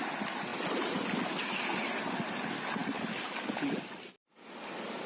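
Steady outdoor noise of shallow estuary water washing over a low breakwater, with wind on the microphone and light splashes from wading. It cuts off abruptly about four seconds in, and a quieter steady hiss follows.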